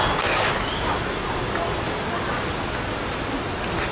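A few light plastic clicks about half a second in as a clamp-on handle is worked onto a drone's body, then faint background.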